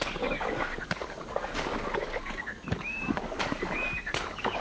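Axes chopping wood, with sharp strokes at an irregular pace of about one a second, and short high bird chirps between them.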